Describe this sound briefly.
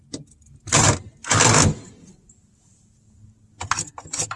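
Ice being scraped and cleaned out of an automatic chicken coop door's track, which is iced up and keeping the door from working.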